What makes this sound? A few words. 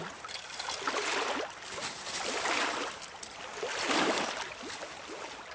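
lapping water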